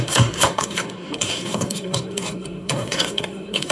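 Tarot cards being shuffled by hand: a run of quick card snaps and clicks, about four a second, that thins out about a second in, then a few scattered taps of the cards near the end. A faint steady hum lies under it.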